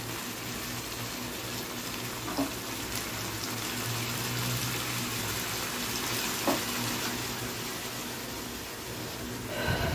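Steady hiss with a low hum from a kadai of chicken masala cooking on a gas stove, with two light clicks about two and six seconds in. A short ringing tone comes near the end.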